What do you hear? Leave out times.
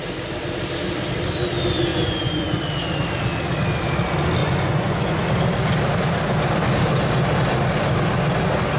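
A modified pulling tractor's engine runs flat out at steady revs under load, dragging the weight-transfer sled.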